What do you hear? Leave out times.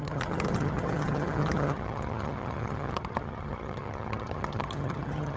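Storm wind buffeting the microphone over the rumble of heavy surf: a loud, steady rush with scattered crackles.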